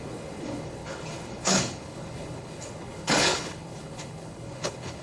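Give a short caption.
Stacks of paper being knocked and handled on a Polar paper guillotine's steel table over a steady machine hum.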